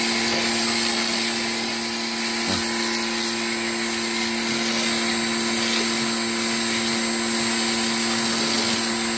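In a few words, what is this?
pressure washer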